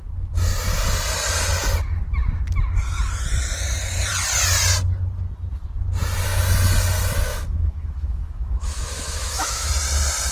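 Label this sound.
goose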